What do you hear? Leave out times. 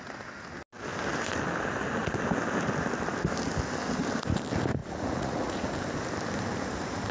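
Heavy rain falling steadily, some of it on a plastic tarp, with scattered drop hits and knocks.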